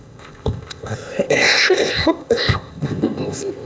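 Coughing picked up by a handheld microphone, after a few knocks from the microphone being handled about half a second in.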